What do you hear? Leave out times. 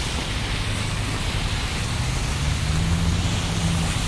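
Rainy city street ambience.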